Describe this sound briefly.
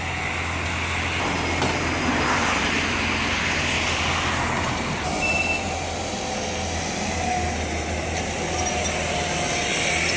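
Heavy construction machinery and trucks running with a steady low engine drone, with a backup alarm beeping in short groups from time to time.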